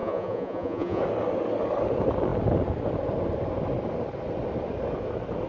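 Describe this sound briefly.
Boosted Board electric longboard's wheels rolling on asphalt, a steady rumble as the board is pushed and coasts with its drive out of action from a snapped belt.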